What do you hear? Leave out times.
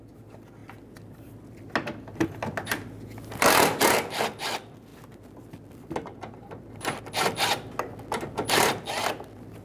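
Milwaukee M12 Fuel cordless ratchet whirring in about five short bursts with pauses between, backing out the 10 mm bolts of a headlight bracket.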